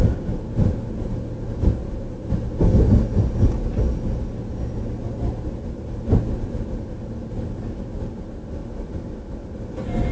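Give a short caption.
Inside a JR 313 series electric train's motor car while running: a steady rolling rumble, broken by irregular clacks of wheels over rail joints.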